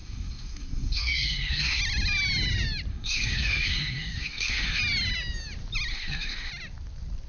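Kea calling: a string of about five drawn-out calls, each sliding down in pitch, some overlapping, starting about a second in and stopping near the end, over a low wind rumble on the microphone.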